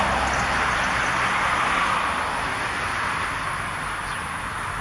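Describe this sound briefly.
Road traffic going by.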